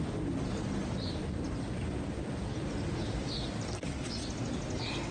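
A bird chirping: short, high calls about once a second over a faint background hiss.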